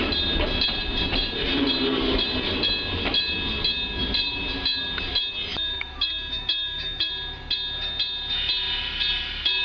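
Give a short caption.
Japanese level-crossing bell ringing in quick, even strikes, an old-style crossing bell.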